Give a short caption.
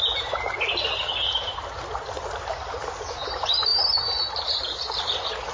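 Hummingbirds chittering.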